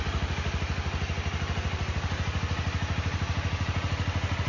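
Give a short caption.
Honda CB250R's single-cylinder four-stroke engine idling steadily through its stock exhaust, a low, even beat.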